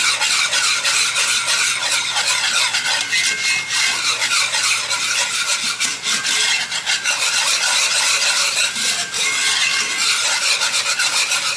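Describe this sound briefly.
Wire whisk scraping quickly and continuously around a cast iron skillet, stirring turkey gravy.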